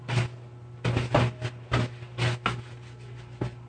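Short, scattered rustles of a paper tissue and parcel packaging being handled, over a steady low hum.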